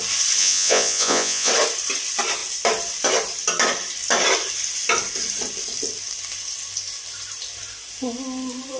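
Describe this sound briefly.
Julienned ginger sizzling in hot cooking oil in an aluminium pot.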